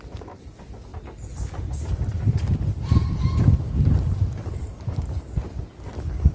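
Footsteps on a park boardwalk, walking at an even pace, with low rumble from the hand-held phone. Several short, high, thin chirps come from birds about one and a half seconds in.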